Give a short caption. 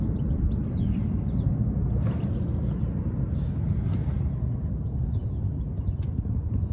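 Low, steady outdoor background rumble with birds chirping briefly several times.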